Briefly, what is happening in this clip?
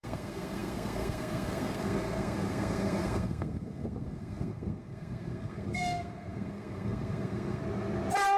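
VL10U electric locomotive hauling a freight train past at close range, with a steady hum and rail rumble.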